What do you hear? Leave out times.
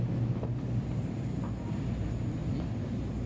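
Plastic shopping trolley's wheels rolling over a tiled supermarket floor: a steady low rumble with light rattling clicks.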